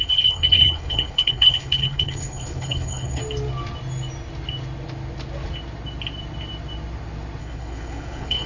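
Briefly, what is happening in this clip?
School bus's emergency-exit warning buzzer giving short high chirps on one fixed pitch, now and then.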